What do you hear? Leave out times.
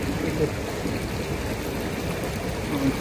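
Shallow stream water trickling: a steady, even rush, with faint voices in the background.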